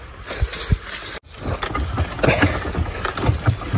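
Handcart loaded with cut grass being pushed along a rough dirt track, rattling with a low rumble and irregular knocks.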